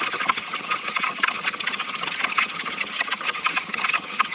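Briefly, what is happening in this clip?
Wood fire in a fireplace crackling: a continuous, irregular stream of small snaps and pops.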